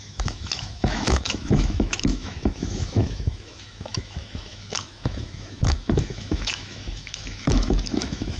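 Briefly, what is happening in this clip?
Slime being poked, squished and handled by hand, giving irregular sharp clicks and short sticky crackles, along with a plastic slime tub being handled and tipped out.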